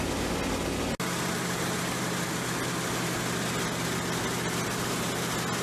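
A 1984 ramp truck's carbureted engine idling steadily just after a cold start, fuel fed by an electric pump. There is a short break in the sound about half a second in.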